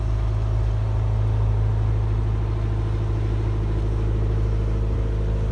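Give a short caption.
Steady low engine drone that holds an unchanging pitch.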